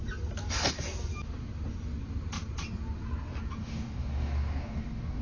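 Bus engine running with a steady low rumble, with a brief hiss about half a second in and a couple of short clicks near the middle.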